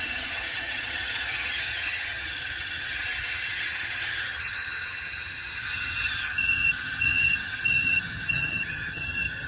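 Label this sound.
RC wheel loader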